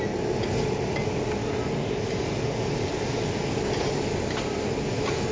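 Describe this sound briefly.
Ventilation fan of an EVO ventless griddle's downdraft extraction running steadily, drawing steam and cooking vapour down through its filters, with a steady hum under the rush of air. A few light clicks of metal spatulas on the griddle plate sound over it.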